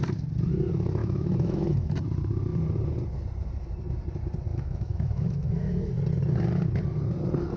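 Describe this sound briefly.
Trail motorcycle engine running steadily at low revs over rough ground, with a few sharp knocks and clatter scattered through.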